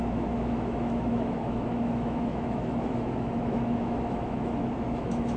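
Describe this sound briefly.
Steady cabin hum inside an N700A Shinkansen car standing at the platform: an even drone with a constant mid-low tone and a low rumble underneath.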